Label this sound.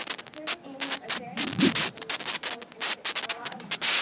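rubbing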